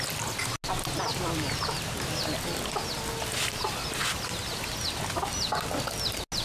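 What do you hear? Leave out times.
Chickens clucking, with scattered short clicks and taps.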